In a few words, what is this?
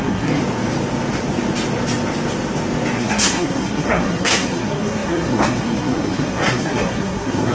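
hum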